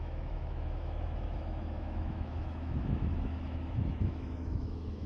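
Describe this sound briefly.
Diesel engine of a tanker tractor-trailer running with a steady low hum as it comes down a mountain grade.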